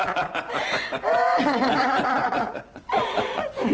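A woman laughing heartily, her laughter coming in several bursts with short breaks between them.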